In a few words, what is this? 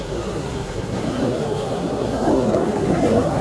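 surf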